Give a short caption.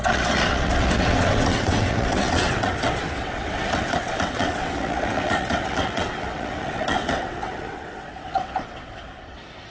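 Class 17 diesel locomotive D8568 passing close at speed with a train of coaches.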